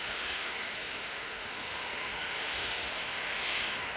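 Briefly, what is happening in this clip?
Indian Air Force Mi-17 helicopter running on the ground with its main rotor turning.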